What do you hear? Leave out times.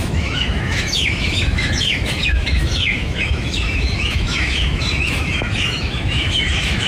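A dense chorus of many birds chirping and calling at once, short high calls overlapping without pause.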